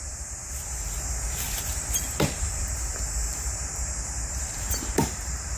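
Two Smith & Wesson throwing knives striking and sticking into a pine tree trunk: two sharp thunks nearly three seconds apart.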